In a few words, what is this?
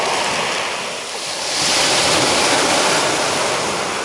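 sea waves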